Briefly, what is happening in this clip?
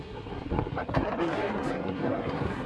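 Wind buffeting the microphone on a sailing boat under way, with water rushing along the hull.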